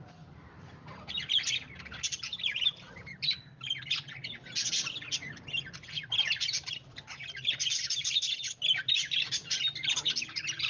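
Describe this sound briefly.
Birds chirping and squawking in repeated short bursts, about seven clusters with quiet gaps between them, over a steady low hum.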